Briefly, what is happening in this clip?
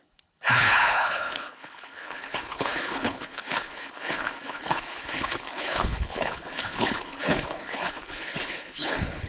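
Mountain bike rolling over a rocky gravel trail: knobby tyres crunching on loose stones, with frequent knocks and thumps from the bike rattling over rocks. The rider breathes hard after a climb.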